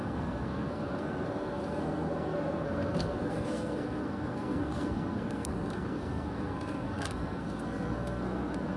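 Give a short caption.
Car cabin noise while driving: a steady mix of engine and tyre-on-road noise. A few faint sharp ticks come now and then.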